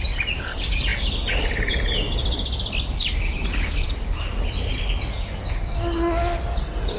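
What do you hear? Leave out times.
Several songbirds singing and calling over one another in riverside woodland: quick trills, chirps and whistles overlapping throughout, with a steady low rumble underneath.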